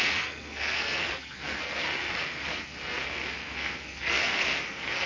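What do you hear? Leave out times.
Cessna 172S's four-cylinder engine droning steadily in the cabin.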